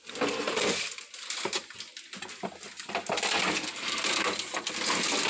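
Plastic produce bags crinkling and food items being shifted around in a refrigerator, in several short rustling, clattering bursts.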